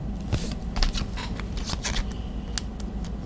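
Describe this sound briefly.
Trading cards and packs being handled.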